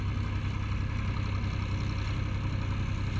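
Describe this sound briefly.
Farm tractor's diesel engine running steadily close by at a constant speed, with a low hum that does not change.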